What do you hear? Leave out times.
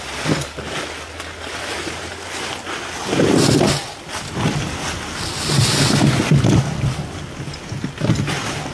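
A steel chain rattling and clinking as it is wrapped around a fallen log, with dry leaves rustling under a kneeling person.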